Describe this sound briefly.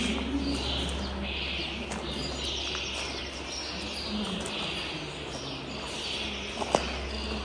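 Small birds chirping in quick, repeated short calls over a steady low rumble.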